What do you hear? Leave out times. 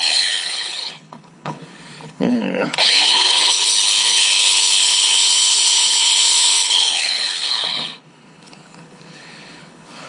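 DeWalt 20V cordless angle grinder with a cutting disc, cutting notches into a short piece of 1.5-inch ABS plastic pipe.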